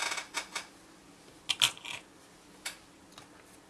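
Small wooden stands and parts being handled on a wooden tabletop: a short rattling scrape, then a few separate light taps and clicks.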